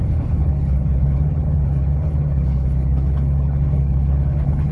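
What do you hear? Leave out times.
Mercedes-Benz 300SL (R107) straight-six engine running as the car drives, heard from inside the car.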